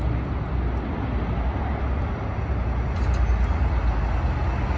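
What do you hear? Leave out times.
Amtrak passenger train pulling away, its rumble fading to a low, steady noise, with wind buffeting the microphone.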